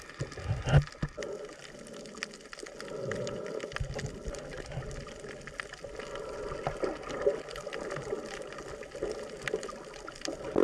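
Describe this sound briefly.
Muffled water sloshing and bubbling around a camera in the sea.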